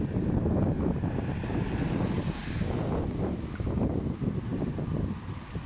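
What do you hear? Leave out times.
Wind buffeting the microphone in gusts while cars drive past on a rain-soaked road, their tyres hissing on the wet asphalt, several passes swelling and fading.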